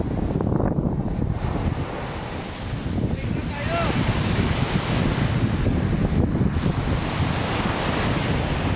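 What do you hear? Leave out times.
Surf washing onto a sandy beach, with wind buffeting the microphone throughout.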